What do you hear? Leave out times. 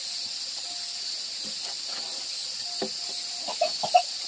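A steady high insect chorus.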